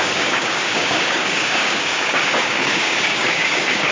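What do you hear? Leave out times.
Heavy rain mixed with hail pelting down in a storm: a dense, steady hiss of countless small hits.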